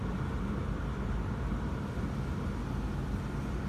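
Renault Megane's 1.6-litre K7M703 petrol injection engine idling steadily, heard inside the cabin.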